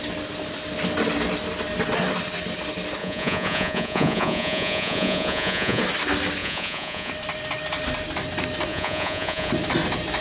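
Envipco Ultra 48 reverse vending machine running: a steady whine under a hiss, with irregular clinking and rattling of containers.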